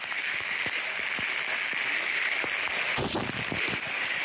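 Heavy thunderstorm rain pelting a wet road surface: a steady hiss of splashing drops with scattered crackles, and a brief louder rush about three seconds in.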